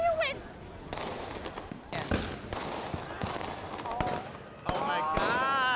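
Fireworks going off outdoors, with sharp bangs about two seconds in and then several in quick succession near the end. Onlookers' voices call out at the start and over the last bangs.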